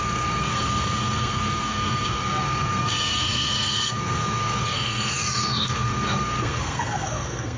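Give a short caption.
CNC lathe turning acetal: the spindle runs with a steady whine while the tool makes several short high-pitched cutting passes.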